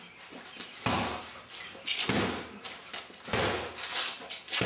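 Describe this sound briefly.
A walking-stick umbrella repeatedly whacking a heavy punching bag.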